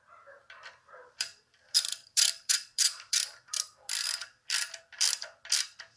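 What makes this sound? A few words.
ratchet wrench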